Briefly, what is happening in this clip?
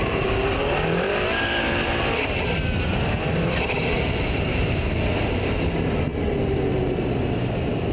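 Tuned turbocharged 2.0 TSI four-cylinder of a 2009 VW GTI, with an APR Stage 2+ tune and a 3" downpipe, driven hard through an autocross course. Its pitch rises under acceleration several times, and the tyres squeal in repeated bursts through the turns.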